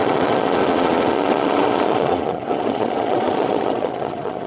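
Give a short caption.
Bernina sewing machine stitching steadily through fabric and piping.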